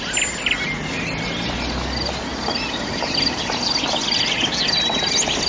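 Outdoor ambience of birds chirping, with short calls repeated in quick even series and high trills, over a steady background hiss. A brief low rumble comes about one and a half seconds in.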